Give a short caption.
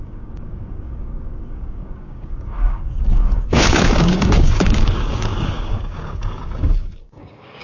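Car cabin road rumble.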